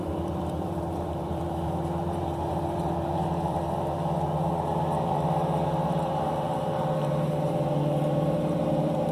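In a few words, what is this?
boat engine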